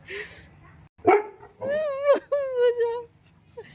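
Dog vocalising: a sharp bark about a second in, then two drawn-out, high-pitched cries with a wavering pitch.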